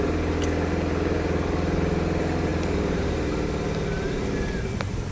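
Outboard motor of a motorized canoe running steadily, easing off about four and a half seconds in.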